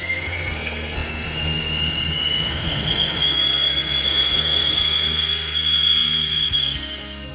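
Miniature metal 3D-printed (DMLM) turbine jet engine running on a test stand: a rising whine over the rush of exhaust as it spools up, holding steady at high speed, then starting to spool down near the end.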